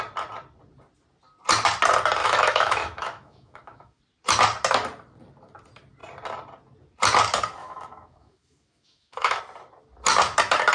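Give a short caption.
Plastic tabletop basketball toy being played: the launcher snaps and small balls clatter against the plastic backboard, hoop and ramp and roll back down.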